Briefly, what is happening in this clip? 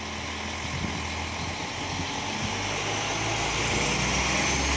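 SA139 diesel multiple unit (a PESA Link railcar) running on the line: a steady diesel engine drone.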